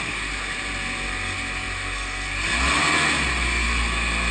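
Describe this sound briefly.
Kawasaki 750 two-stroke jet ski engine driving a jet boat.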